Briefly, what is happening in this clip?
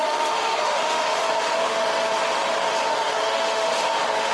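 2022 MZ775 tractor's engine running steadily under load while tilling, heard inside the cab, a continuous drone with a steady whining note.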